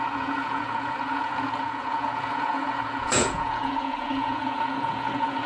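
Hand-built pulse motor running: a steady electric hum from its hand-wound coil, four layers of 20-gauge wire on a 3/4-inch carbon steel core, pulsing to drive the spinning rotor. A single sharp snap sounds a little past halfway through.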